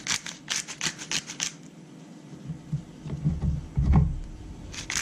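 Hand pepper mill grinding black peppercorns in quick repeated strokes, about six a second. It pauses for a couple of seconds with a few dull low knocks, then grinds again near the end.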